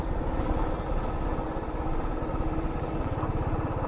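Royal Enfield motorcycle engine running steadily while riding at road speed, a rapid, even exhaust beat.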